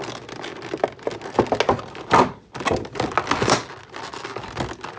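Stiff clear plastic clamshell packaging crinkling and crackling as it is pulled apart and handled, with one loud sharp crack about two seconds in.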